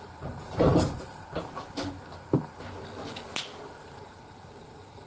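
Makeup containers and tools being handled: a knock about half a second in, a few light clicks, then one sharp click near three and a half seconds in.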